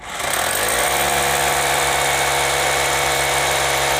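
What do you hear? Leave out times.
SDS rotary hammer drill in combined drill-and-hammer mode boring a 10 mm hole into a chunk of concrete.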